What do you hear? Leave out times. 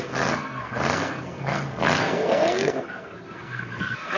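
A car engine revving hard while drifting.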